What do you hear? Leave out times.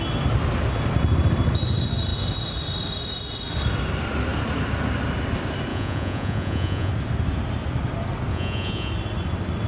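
Steady street traffic: vehicle engines running and passing with a continuous low rumble.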